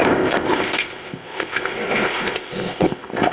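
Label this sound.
car interior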